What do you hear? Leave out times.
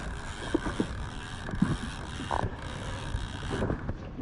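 Water sloshing and splashing against a jet ski's hull.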